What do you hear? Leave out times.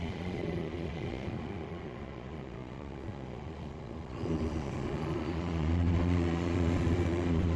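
Caterpillar C13 ACERT diesel engine of a NABI 40-SFW transit bus, heard from inside the bus.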